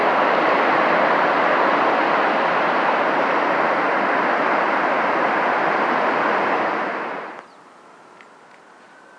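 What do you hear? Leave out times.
Train rolling past in a steady rush of wheel and rail noise.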